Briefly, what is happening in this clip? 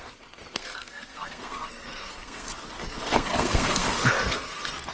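Mountain bike riding down a rough dirt trail: the tyres rumble and the bike rattles and knocks irregularly over bumps. A thin high-pitched buzz comes and goes.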